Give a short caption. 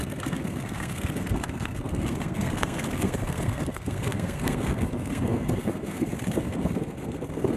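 Wind buffeting the microphone: a loud, uneven rush of noise that gusts up and down.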